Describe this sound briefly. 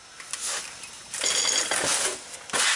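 Metal tools and parts being handled at the brake: clinks and rattles with a brief metallic ring.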